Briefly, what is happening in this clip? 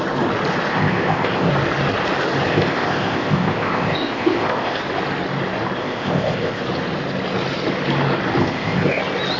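Motor yacht under way, its engine a steady low hum under the rush of water along the hull and some wind noise.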